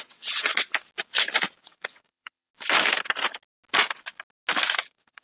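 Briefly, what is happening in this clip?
Paper pages rustling and flapping as they are handled and turned close to the microphone, in about six short bursts with pauses between.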